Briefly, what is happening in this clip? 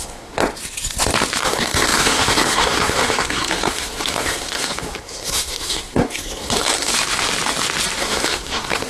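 Bare hands crushing blocks of dyed gym chalk and squeezing the loose powder: dry crunching and crumbling, with sharp cracks scattered throughout.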